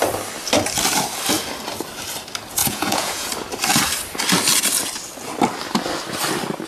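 Plastic sheeting rustling and crinkling in irregular bursts as damaged film is torn off a wooden door frame.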